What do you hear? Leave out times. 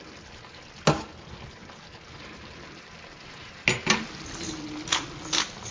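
Cream sauce simmering in a frying pan while a wooden spoon stirs it, with a few sharp knocks of the spoon against the pan.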